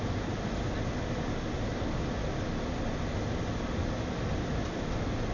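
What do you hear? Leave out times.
Steady flight-deck noise of a Boeing 737-400 on short final approach: an even, deep rush of airflow and engine noise.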